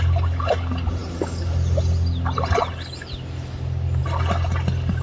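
Water trickling and splashing as a moose feeds in a pond, dipping its muzzle and lifting it, with a few sharp clicks of its teeth grinding as it chews. A steady low hum runs underneath.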